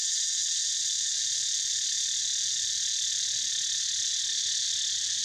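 Loud, steady chorus of insects, a shrill buzz with a fast pulsing that evens out after a second or two.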